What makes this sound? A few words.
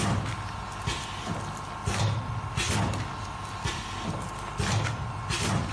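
packing machine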